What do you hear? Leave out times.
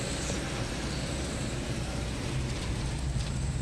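Steady low rumble of engine and road noise heard from inside a moving car's cabin.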